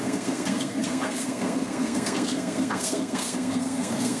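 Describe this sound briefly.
Bakery dough-moulding machine running steadily, its motor-driven conveyor belt and rollers humming, with scattered clicks and knocks as dough pieces are fed in and rolled out.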